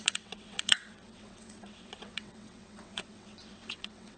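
A spatula clicking and scraping against a glass mixing bowl as thick cream cheese filling is scraped out into a pie crust. The light ticks come in a quick cluster about a second in, then spaced out singly. A steady low hum runs underneath.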